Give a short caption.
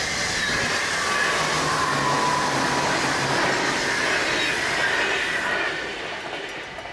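NS ICMm electric intercity train passing a level crossing.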